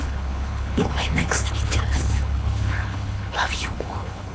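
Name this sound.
whisper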